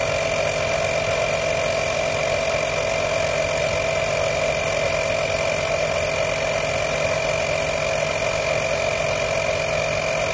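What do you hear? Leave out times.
Greenworks 24V battery air compressor running steadily while inflating a truck tire.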